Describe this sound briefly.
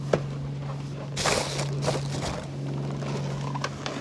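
Rustling and light clicks of latex balloons being handled and pressed into a balloon garland, over a steady low hum.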